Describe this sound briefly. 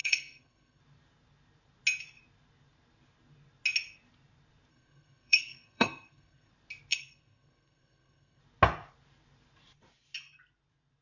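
Metal teaspoon clinking against a glass jug while stirring instant coffee.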